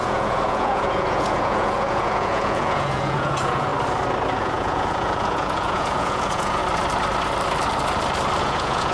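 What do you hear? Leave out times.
City bus engine running steadily, a constant low drone with an even rumble.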